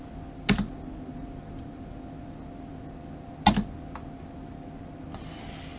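Three isolated sharp clicks at a computer desk, spaced about two to three seconds apart, from keys or a mouse used to work the software, over a steady low hum of room and equipment noise.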